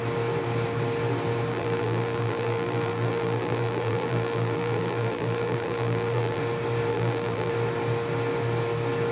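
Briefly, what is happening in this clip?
South Bend 10K lathe running steadily under power, its motor and drive giving a constant hum with a steady higher tone above it.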